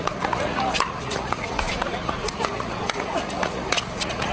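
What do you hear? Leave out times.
Pickleball paddles hitting the hollow plastic ball in a rally.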